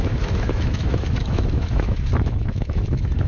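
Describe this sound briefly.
Heavy wind noise on the microphone of a camera riding on a harness-racing sulky moving at speed behind the horse: a loud, steady low rumble.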